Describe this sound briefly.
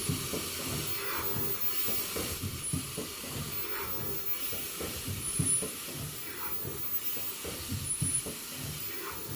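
Automatic folding-mask machine with exhalation-valve welding running: a steady mechanical clatter and hiss of compressed air.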